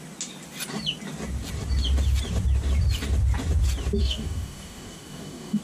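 Bolo knife cutting and shaving a piece of coconut husk into a sharp-edged scraper, with faint cutting strokes. Short high chirping bird calls repeat throughout, and a low rumble rises in the middle.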